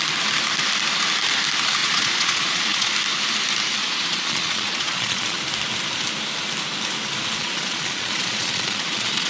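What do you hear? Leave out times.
N gauge model trains running on layout track: a steady, gritty rattle and hiss of small metal wheels rolling on the rails.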